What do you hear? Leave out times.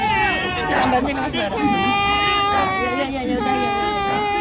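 Several high, wavering voices overlapping without a break, their pitch gliding up and down.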